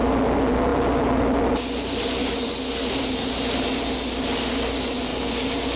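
A hand-held compressed-air gun on an air hose hisses in one long steady blast, starting about one and a half seconds in and stopping near the end, as it is worked over an automotive bumper cover during a paint repair. A constant low hum runs underneath.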